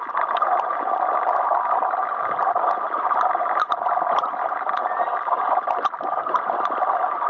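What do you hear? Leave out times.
Underwater sound: a steady two-note hum runs without a break.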